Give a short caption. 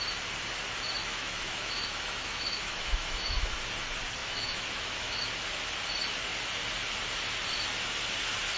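Steady drone of a night insect chorus.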